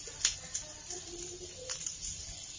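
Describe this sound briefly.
Potato pieces sizzling as they shallow-fry in a little oil in a nonstick pan, with a steel spoon scraping and tapping against the pan now and then.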